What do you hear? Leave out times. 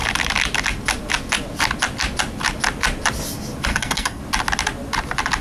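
Typing on a 60% mechanical keyboard built with vintage Cherry MX Black linear switches and tall sculpted MT3 keycaps: a steady stream of key presses.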